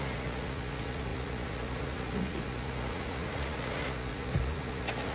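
Steady low background hum with an even hiss, the room's ambient noise in a pause of speech. There is one soft thump about four and a half seconds in.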